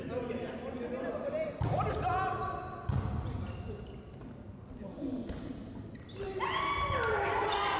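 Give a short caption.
Volleyball game in a large echoing hall: players shouting and calling out.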